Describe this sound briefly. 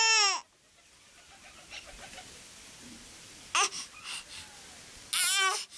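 A toddler's high-pitched babbling squeals.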